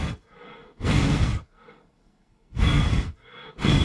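A person blowing four short puffs of breath onto a Snap Circuits green fan blade, spinning it by hand before it is wired into the circuit.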